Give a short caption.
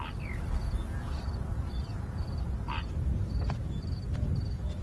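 Outdoor wildlife ambience.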